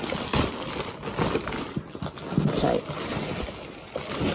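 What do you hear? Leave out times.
Clear plastic packaging crinkling and rustling as a pillow is handled and pulled out of its bag, with a few soft thumps.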